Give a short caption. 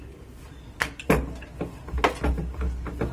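Wooden rolling pin and wooden rolling board knocking and clacking as dough is rolled out thin: irregular sharp knocks.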